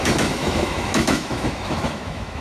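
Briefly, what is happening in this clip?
JR East Series 255 electric limited express passing through a station at speed without stopping.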